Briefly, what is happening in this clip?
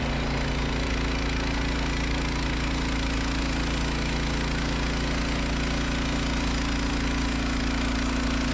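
Frontier OS27 portable bandsaw mill: its engine running under load as the band blade cuts through a Scots pine log.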